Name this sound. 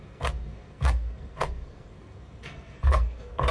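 fly tying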